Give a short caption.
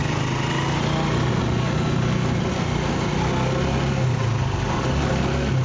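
Small motorcycle engine of a sidecar tricycle running steadily in stop-go city traffic, its pitch shifting a little with speed.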